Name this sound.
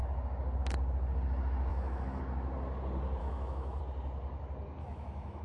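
vehicle engine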